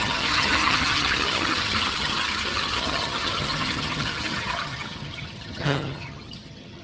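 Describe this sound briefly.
Toilet flushing: a rush of water that starts abruptly and swirls down through the bowl, easing off.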